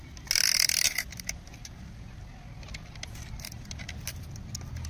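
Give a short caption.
Light metallic clinks and taps from pistons and rings being handled at a bare engine block, over a steady low rumble.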